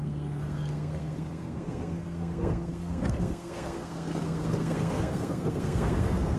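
Inflatable towable tube being pulled across the water: the towing watercraft's engine drones steadily under rushing water and wind buffeting the microphone, the engine tone fading out about four and a half seconds in. A rising shout begins right at the end.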